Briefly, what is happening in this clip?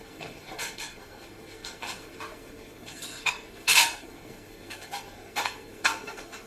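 Irregular clinks and knocks of hard objects over a faint steady hum.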